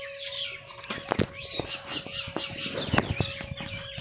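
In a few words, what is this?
birds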